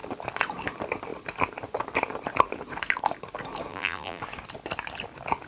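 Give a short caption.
Close-miked chewing of Kororo gummy candies: a dense, continuous run of short mouth clicks and smacks.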